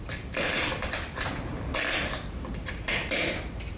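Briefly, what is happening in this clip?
Pressure flaking of a glass arrowhead with a copper-tipped pressure tool on a small wooden anvil: a string of sharp clicks and small glassy snaps as flakes come off the edge, in irregular clusters with short pauses between them.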